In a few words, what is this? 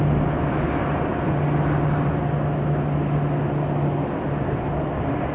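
turboprop aircraft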